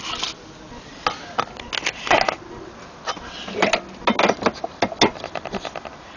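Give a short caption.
Irregular clicks and knocks of metal parts being handled on an HMV 102 portable gramophone as its No. 5A sound box is fitted to the tone arm.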